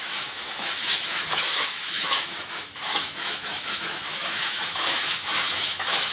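Repeated scraping and rubbing strokes as wet concrete is worked and smoothed over the floor.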